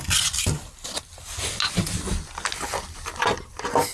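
A small rock being slid out from under a fireplace, scraping with several sharp knocks.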